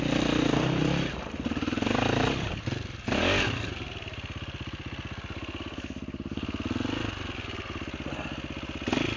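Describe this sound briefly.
KTM off-road motorcycle engine revving up and down as the bike climbs a rocky trail, with stones clattering and the bike knocking over rocks.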